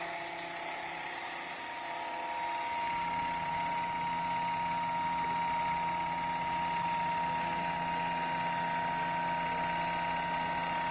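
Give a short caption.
Radio-controlled Bell UH-1 scale model helicopter running with a steady high whine.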